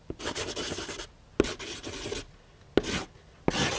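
Pen scratching on paper in four quick scribbled strokes, each a short dry rasp with a sharp start.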